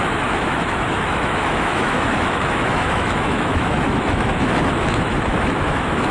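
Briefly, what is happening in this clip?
Loud, steady roar of storm wind and heavy rain, with no let-up.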